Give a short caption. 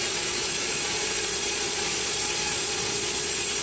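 Wravor 1200 Profi NB horizontal bandsaw sawing lengthwise through a log.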